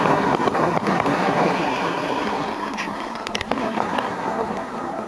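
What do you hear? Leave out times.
Aerial firework shells bursting, heard from about a quarter mile away.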